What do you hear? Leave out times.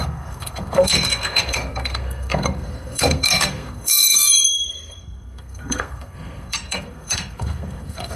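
Ratchet clicking and clinking metal as a screw-type brake caliper piston compressor is wound in, pushing the pistons of a rear disc brake caliper back into their bores. Irregular clicks throughout.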